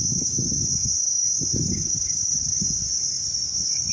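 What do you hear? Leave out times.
A steady, high-pitched insect chorus from the mangroves.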